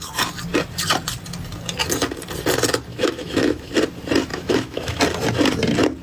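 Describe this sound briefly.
Hard ice being bitten and chewed close to the microphone.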